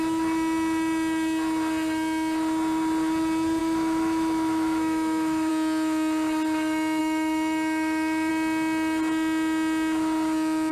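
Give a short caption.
Radio-controlled model airplane's motor and propeller, heard from a camera mounted on the plane.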